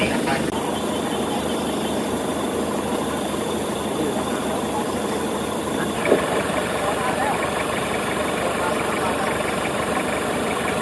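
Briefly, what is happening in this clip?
A vehicle engine running steadily, with faint voices in the background.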